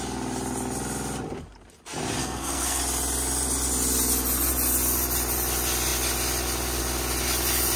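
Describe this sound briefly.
Pressure washer running and spraying water to rinse coil cleaner out of an air handler's blower: a steady motor hum under a hiss of spray.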